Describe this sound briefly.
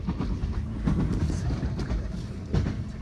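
Running noise of a 323 series electric train heard from inside its rear cab.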